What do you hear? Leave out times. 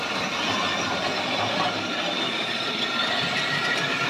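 Model railway locomotive running on the layout's track: a steady whirr from its small electric motor and wheels.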